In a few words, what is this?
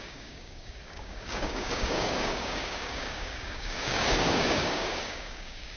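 ocean waves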